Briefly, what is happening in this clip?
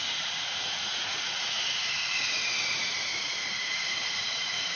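F-15 fighter's twin Pratt & Whitney F100 turbofans running at low power as the jet taxis: a steady high jet whine over a broad rush.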